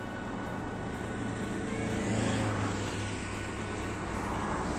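Diesel engine of a Pilote integrated motorhome running as it drives slowly forward, its sound swelling a little about halfway through.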